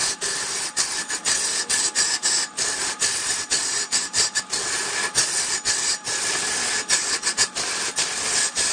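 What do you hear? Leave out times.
A turning tool cutting into wood spinning on a lathe: a rough, steady scraping hiss that flickers rapidly in and out, over a faint steady hum from the machine.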